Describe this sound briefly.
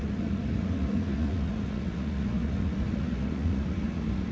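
A steady low mechanical hum with a rumble underneath.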